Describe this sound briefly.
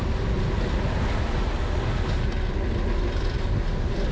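Steady wind and road rumble from a bicycle-mounted action camera while riding along a paved street.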